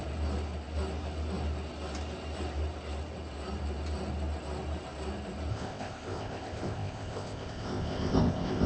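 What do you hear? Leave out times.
Engine lathe running with a steady low hum while turning the shank of a cast crane hook.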